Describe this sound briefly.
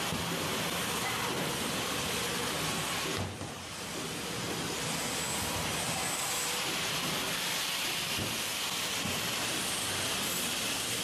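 Steady, loud factory machinery noise, an even hiss with no clear tone.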